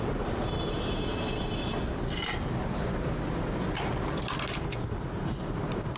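Light clicks and taps of a soldering iron tip and small metal tools against a motherboard's circuit board, over a steady background rumble. There is a single click about two and a half seconds in, and a quick run of clicks a second later. A faint high tone is held for a moment about half a second in.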